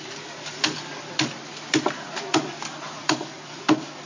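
Knife chopping through a large triggerfish's head and bones onto a wooden cutting board: sharp, evenly spaced chops, about eight of them, roughly one every two-thirds of a second.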